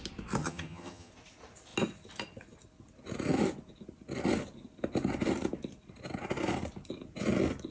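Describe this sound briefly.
Hand-pushed gouge cutting hard zelkova wood.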